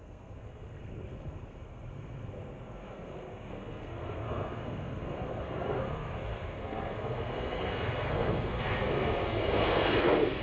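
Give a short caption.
Jet aircraft passing low, directly overhead.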